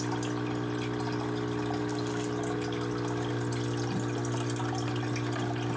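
Aquarium filter running: a steady trickle of water over a low, even motor hum. A single light knock near the end.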